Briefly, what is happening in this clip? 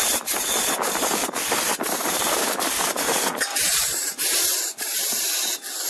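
A tool or abrasive held against a wooden workpiece spinning on a wood lathe, a steady hissing scrape broken by many short gaps.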